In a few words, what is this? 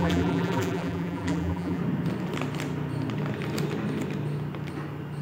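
remote control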